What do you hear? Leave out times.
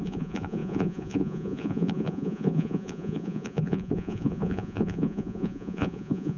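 Rain and hail pelting the GoPro camera and the wooden deck around it.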